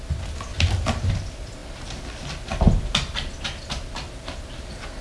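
Bengal kitten pouncing and scrambling in play, its paws and claws making faint scattered taps and ticks, with a soft thump about two and a half seconds in.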